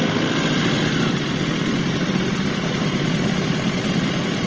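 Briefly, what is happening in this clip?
Sport motorcycle engine running at low speed, its pitch rising and falling gently a few times as the throttle changes, with wind noise over the microphone.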